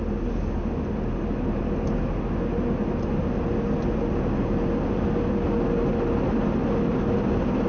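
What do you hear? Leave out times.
Inside a car's cabin at an automatic tunnel car wash: a steady low hum of the car and the wash machinery, with a faint steady whine.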